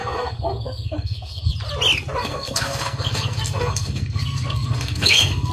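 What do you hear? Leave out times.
Chickens clucking, with scattered short calls and sharp clicks.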